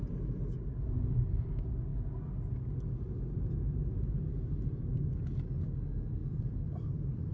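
Steady low rumble of road and engine noise inside a moving car. It starts abruptly a moment in and cuts off abruptly shortly before the end.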